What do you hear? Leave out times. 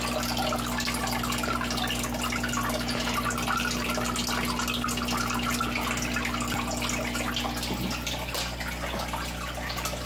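Aquarium filters and pumps running.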